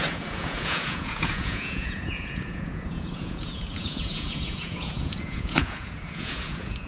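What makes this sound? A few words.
bird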